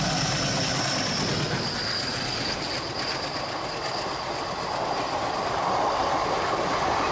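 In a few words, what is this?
train horn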